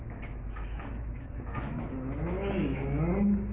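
A man's drawn-out groans of effort, wavering up and down in pitch and loudest near the end, as he strains to move himself in a wheelchair. A low steady hum runs underneath.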